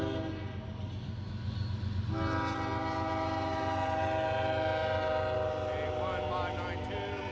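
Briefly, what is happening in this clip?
Freight diesel locomotive's multi-chime air horn sounding the grade-crossing pattern.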